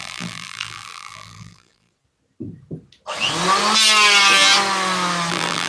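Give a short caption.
Electric woodworking power tool coasting down with a slowly falling whine that fades out.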